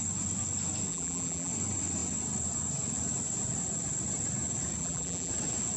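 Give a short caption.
Steady high-pitched drone of insects, unbroken, over a low steady rumble.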